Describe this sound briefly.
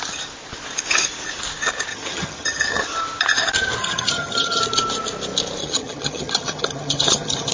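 Steel rebar rod prying and scraping in soil and gravel around a tree's roots, loosening a sea hibiscus from the ground bed: a fairly quiet string of scattered light scrapes, clicks and crunches.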